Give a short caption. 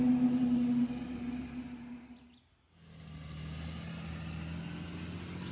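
A few short bird chirps.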